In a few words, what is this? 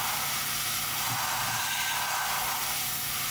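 airbrush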